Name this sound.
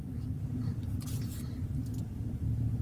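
room hum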